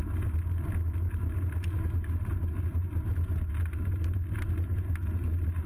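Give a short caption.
Wind and road vibration on a seat-post-mounted GoPro Hero 2 on a moving bicycle: a loud, steady low rumble with faint scattered clicks from road bumps.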